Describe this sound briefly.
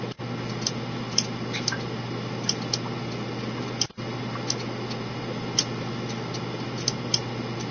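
Computer mouse buttons clicking faintly and irregularly, many short clicks at uneven intervals, as a drawing is outlined with the mouse in MS Paint. A steady low hum runs underneath.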